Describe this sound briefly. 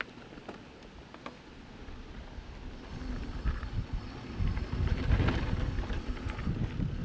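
Mountain bike descending rough dirt singletrack: tyres rolling over dirt, roots and rocks, with the bike frame and parts rattling and many small knocks, and wind rushing over the microphone.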